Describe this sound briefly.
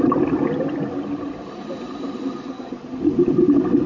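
Scuba diver breathing through a regulator underwater.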